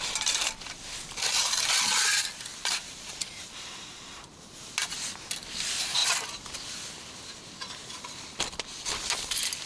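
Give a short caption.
A metal spoon clinking and scraping against titanium camp pots and a pan during eating, in scattered sharp clicks and short scrapes.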